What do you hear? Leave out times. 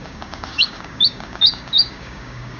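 Two-day-old chicken chick peeping.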